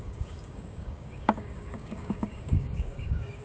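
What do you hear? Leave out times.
Steady high-pitched buzz of insects such as crickets over a low rumble.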